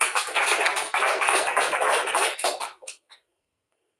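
Audience applauding, dying away after about three seconds into a few last separate claps.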